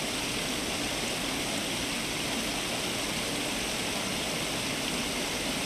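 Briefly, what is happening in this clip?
Water from a garden fountain splashing and rushing steadily, without a break.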